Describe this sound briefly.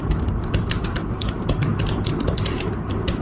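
Keys on the physical keyboard attached to a Huawei MatePad Pro 13.2 tablet, typed slowly: a steady run of faint key clicks.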